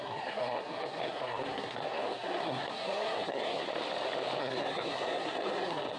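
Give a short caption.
A Plarail battery-powered toy train running steadily along plastic track, its small motor and gears whirring and its wheels rolling over the rail joints.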